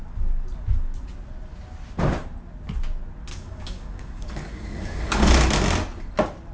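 Armful of laundry rustling as it is carried and set down on a wooden floor, with scattered knocks and footfalls; the longest, loudest rustle comes a little after halfway, followed by a sharp click.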